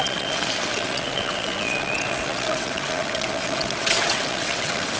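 Toque macaques splashing and thrashing in shallow river water over a steady wash of flowing and dripping water, with one sharper splash about four seconds in.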